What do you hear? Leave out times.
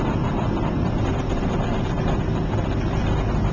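Steady engine and tyre noise of a moving car, heard from inside the cabin, with a couple of brief clicks.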